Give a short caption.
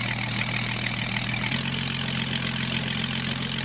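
Piston aero engine of a WWII fighter idling on the ground.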